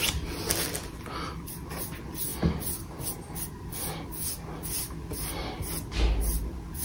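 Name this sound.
paintbrush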